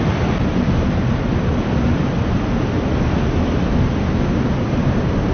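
Whitewater rushing steadily through a concrete fish ladder and over the rapids below a river dam: a loud, even rush of water.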